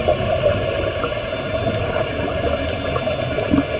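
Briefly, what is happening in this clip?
Scuba diver breathing through a regulator, heard underwater.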